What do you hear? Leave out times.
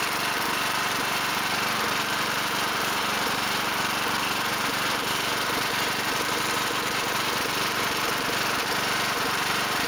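Engine of a 2005 Bolens (MTD) riding mower running steadily.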